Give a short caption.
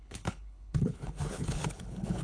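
Packaging being handled in a cardboard box.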